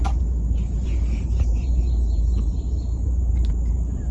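Tropical forest ambience: a steady high-pitched insect drone over a low rumble, with a couple of clicks just after the start and a faint bird chirp a few seconds in.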